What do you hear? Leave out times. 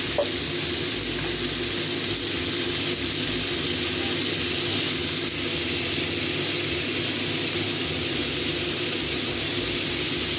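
Cubed pork ribs sizzling in hot oil in a frying pan with garlic and onion, stirred and turned with a wooden spatula. The sizzle is steady, with scattered light clicks of the spatula against the pan.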